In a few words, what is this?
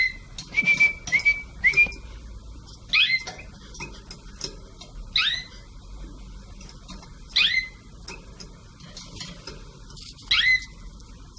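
whistling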